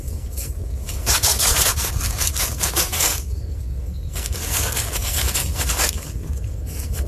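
A thin plastic bag and dry fallen leaves rustling and crackling as a person handles the bag and shifts about on the leaf-strewn ground. The crackle comes in two longer spells with scattered single crunches around them.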